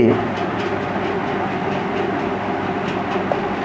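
A man's voice says one short word, then a steady low background hum and hiss runs on with nothing else in it.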